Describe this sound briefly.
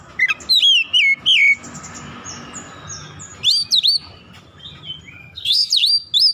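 Oriental magpie-robin singing loud, sharp, clear whistled phrases full of quick up-and-down slurs.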